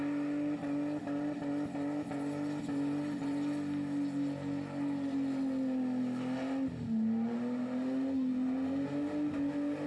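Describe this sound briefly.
Holden Commodore ute's engine held at high, steady revs through a burnout, rear tyres spinning on wet bitumen.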